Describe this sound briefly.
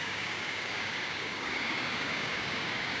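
Large man-made waterfall pouring down a rock face: a loud, steady rush of falling water.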